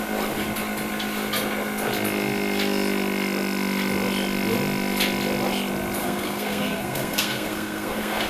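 Steady electrical hum with evenly spaced overtones, with a few faint scattered ticks over it.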